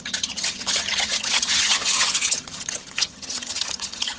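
Small plastic bags of diamond painting drills crinkling as they are picked up and handled, a run of light, irregular crackles.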